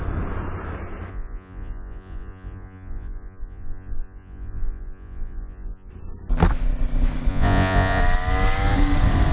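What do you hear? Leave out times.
Motorcycle engine running while riding, under heavy wind rush on the microphone.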